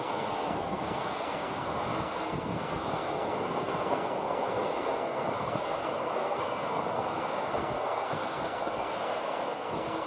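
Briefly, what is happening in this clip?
Two Class 56 diesel locomotives.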